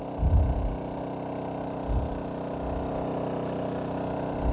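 Honda EU2000 inverter generator running steadily under a load of about 1.4 kW while charging an electric car, with a few soft low bumps.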